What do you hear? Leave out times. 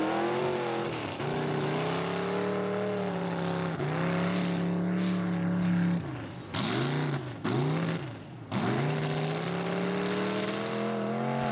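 Mud truck engine revving hard as the truck churns through deep mud, its pitch climbing and dropping in long pulls.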